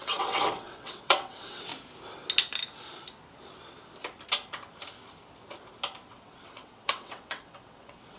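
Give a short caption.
Light metallic clicks and clinks of hands working bolts and a screwdriver at a steel body mount.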